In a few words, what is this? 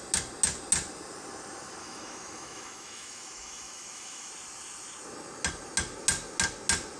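hammer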